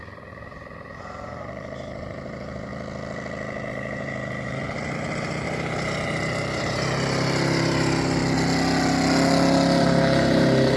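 250 cc Moki radial engine of a large-scale model biplane droning in flight, growing steadily louder as the aircraft flies in towards the listener, loudest about nine and a half seconds in.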